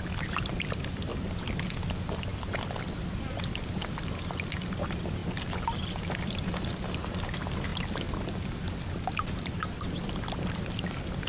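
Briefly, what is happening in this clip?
Shallow water splashing and sloshing in small irregular bursts, as hands work through muddy water, over a steady low hum.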